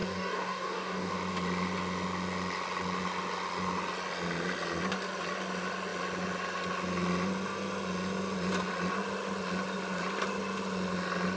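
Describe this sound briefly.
JCB 3DX backhoe loader's diesel engine running steadily with a constant hum as the machine pushes mud with its front loader bucket.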